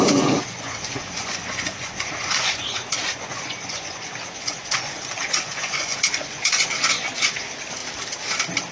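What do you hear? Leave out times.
Several small dogs eating from metal pans: a steady run of clicks, chewing, lapping and pan clinks.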